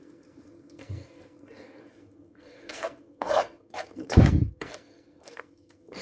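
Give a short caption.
A spoon stirring frying onions and tomatoes in a frying pan, scraping and knocking against the pan in scattered strokes.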